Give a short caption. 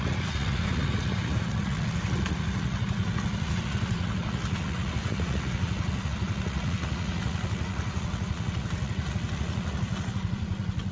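A John Deere tractor's diesel engine running steadily under load as it pulls a muck spreader, with the spreader's rear beaters throwing muck. A few light clatters come through over the engine.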